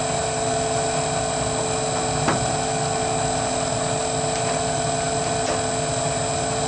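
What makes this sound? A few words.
wood lathe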